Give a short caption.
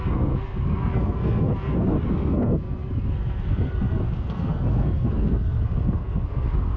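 Wind buffeting the microphone over a steady rumble of tyres rolling on a dirt trail as a Yeti SB5 mountain bike is ridden.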